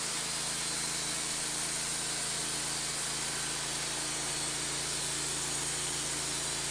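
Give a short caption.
Wood-Mizer LT15 portable band sawmill cutting, its band blade sawing a board off a squared log as the saw head moves along it. The motor runs steadily under load throughout.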